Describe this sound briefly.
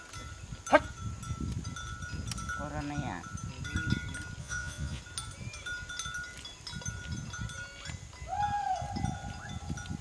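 Bamboo strips rustling and clicking as a doko basket is woven by hand.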